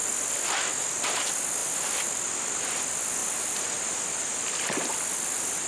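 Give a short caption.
Steady, high-pitched insect chorus of crickets chirring without a break.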